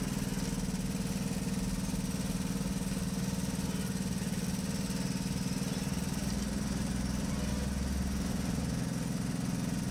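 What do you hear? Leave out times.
The drive of a wooden-roller sugarcane juice crusher running with a steady, unbroken low drone.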